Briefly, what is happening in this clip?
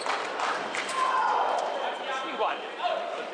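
Women's sabre bout: sharp impacts of stamping footwork and blade contact.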